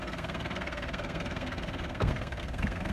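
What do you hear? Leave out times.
Old diesel 4WD ute engine idling just after a start following months of sitting.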